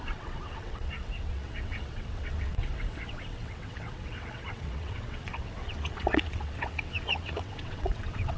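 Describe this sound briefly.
Waterfowl calling.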